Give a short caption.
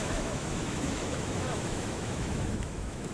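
Surf breaking and washing up the beach, with wind buffeting the microphone: a steady, loud rush.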